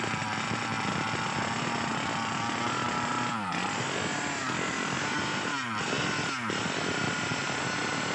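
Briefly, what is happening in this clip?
Small 20 cc two-stroke petrol engine of an RC Baja buggy running at a fast idle.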